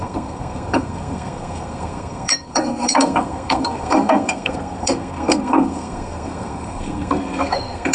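Irregular sharp metal clicks and clinks, starting about two and a half seconds in, with a few more near the end: a wrench working the nut of a VW Type 1 alternator pulley as the split pulley halves and fan belt are fitted together.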